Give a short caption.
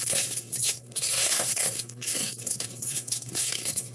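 Wrapping on a pack of baseball cards being torn open and crinkled by hand: irregular tearing and rustling in short spells.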